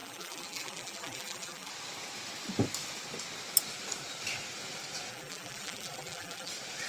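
Heavy rain falling steadily, an even hiss, with a brief low thump about two and a half seconds in.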